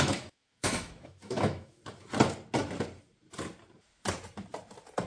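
A quick, irregular series of thunks and knocks, about two a second, as grocery packages and containers are set down on pantry shelves while the shopping is put away.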